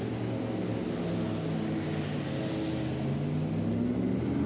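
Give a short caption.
Tour airboat's engine and propeller running loud as it passes.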